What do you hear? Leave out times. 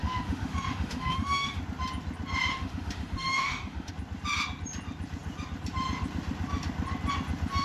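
Engine of a small water-well drilling rig running steadily under load while the bore is drilled.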